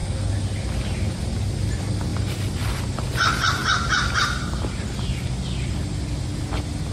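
Outdoor ambience with a steady low rumble, and a bird calling about three and a half seconds in: a quick run of about five short notes.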